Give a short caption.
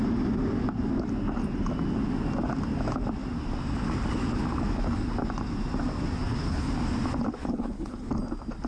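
Steady wind and road rumble on a bicycle-mounted camera's microphone while riding, with frequent small clattering knocks from bumps in the riding surface.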